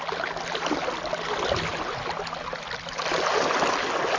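Seawater splashing and rushing around bare feet dragged in the water from the stern of a moving sailboat, getting louder about three seconds in.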